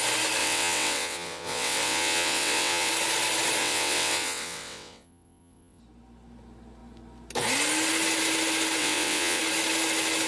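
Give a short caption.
Electric countertop blender running in two bursts, mixing a barbecue sauce.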